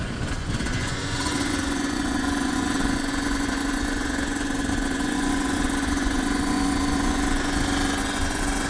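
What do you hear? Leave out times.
Sherco 125cc two-stroke supermoto engine heard from the rider's position. It runs at a steady cruise for the first part.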